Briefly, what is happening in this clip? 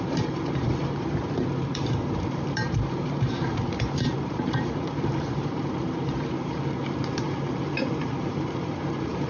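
Wooden spatulas stirring crabs and vegetables in a frying pan.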